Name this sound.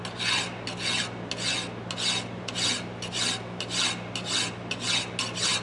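hand file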